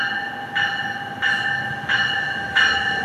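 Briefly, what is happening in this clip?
NJ Transit push-pull commuter train arriving at a station platform.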